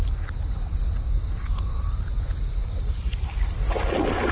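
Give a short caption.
Muddy pond water splashing and sloshing as macaques wrestle and wade through it, in four bursts.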